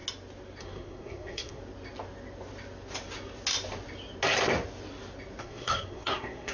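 Knife and metal tongs clinking against a china plate: scattered sharp clicks, with a louder clatter about four and a half seconds in as the metal tongs are set down on the counter.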